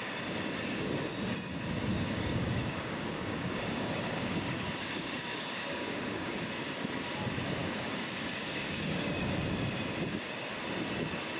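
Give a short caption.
Freight train of autorack cars rolling past: a steady rumble of steel wheels on rail, with a high-pitched squeal of several tones held at once, the wheel flanges squealing as the cars take the curve.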